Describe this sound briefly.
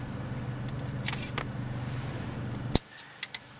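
Camera shutter clicking in short bursts, several times, over a steady low hum like an idling vehicle engine.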